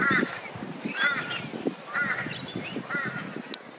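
A crow calling faintly, four short cawing calls about a second apart. A single sharp click near the end.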